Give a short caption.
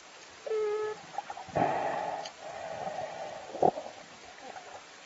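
Muffled underwater sound through an action camera's waterproof housing.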